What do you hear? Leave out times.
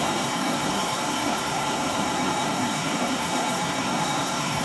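The agglomeration rig with its high-voltage supply running: a steady mechanical noise with several high tones held constant and no change in level.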